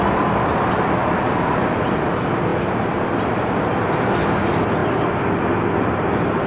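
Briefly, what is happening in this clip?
Steady hum of distant city traffic heard from high above the streets, an even wash of noise without distinct events.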